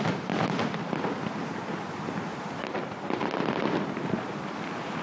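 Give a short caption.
Fireworks display: aerial shells bursting in a series of sharp reports.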